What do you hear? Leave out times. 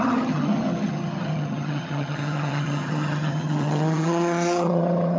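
Car engines running and revving, the engine note rising and falling several times.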